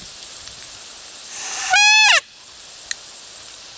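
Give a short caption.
Roe deer call blown to imitate a doe's fiep.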